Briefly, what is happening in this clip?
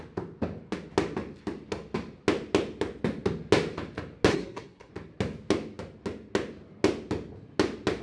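Boxing gloves striking focus mitts in fast combinations.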